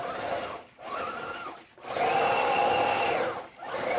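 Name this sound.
RC vehicle motor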